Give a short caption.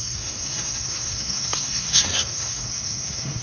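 Steady high-pitched insect chorus, with a few short sharp crackles of dry leaves being stirred.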